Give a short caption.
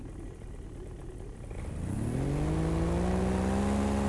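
Paramotor engine running low under wind noise on the microphone.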